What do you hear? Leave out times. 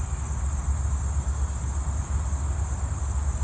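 Insects singing in a steady high-pitched drone, with a low steady rumble underneath.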